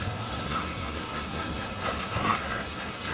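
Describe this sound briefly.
Dog barks.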